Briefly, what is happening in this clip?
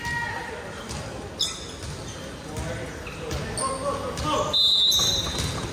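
Indoor volleyball game in a reverberant gym: sharp knocks of ball contacts and play on the hardwood.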